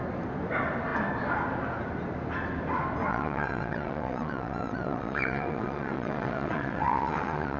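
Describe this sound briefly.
Dogs barking and yipping in short calls over a steady crowd hubbub.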